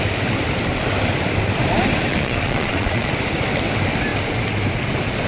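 Fast-flowing river in flood rushing and churning past the bank: a steady noise of turbulent water.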